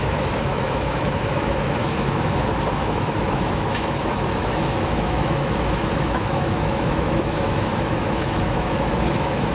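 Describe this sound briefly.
Steady roar of commercial kitchen machinery, a gas-fired stir-fry kettle and its ventilation, with a constant mechanical hum of several steady tones while cabbage is stir-fried in the kettle.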